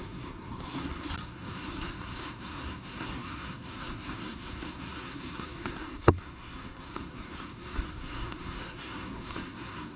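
Fly line being stripped in by hand through the rod guides: soft rustling and small ticks over a low rumble of wind and water, with one sharp click a little past halfway.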